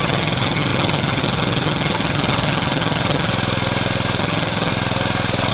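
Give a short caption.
Walk-behind rototiller's small engine running steadily while its tines work the soil.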